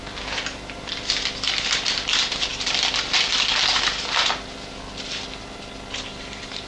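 A run of quick small clicks and rustles for about three seconds, as of hands handling something small, strongest in the middle and stopping with a last sharper click; fainter scattered clicks follow, over the steady hum of an old film soundtrack.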